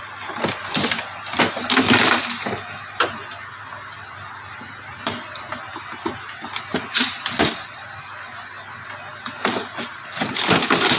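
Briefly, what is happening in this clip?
Irregular small clicks, taps and rustles from wires and plastic wire connectors being handled and fitted on an air cooler's control circuit board.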